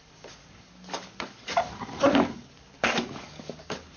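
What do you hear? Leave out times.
Handling noises from a leather briefcase being opened and rummaged through at a desk: scattered light knocks and rustling.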